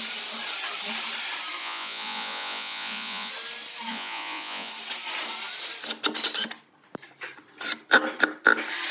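Angle grinder with a sanding disc running, sanding a wooden edge, its motor whine wavering up and down as it is pressed on and eased off. It stops about six seconds in, followed by a few sharp knocks and clatters.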